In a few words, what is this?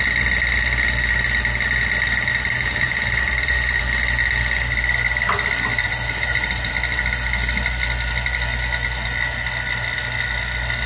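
vacuum pump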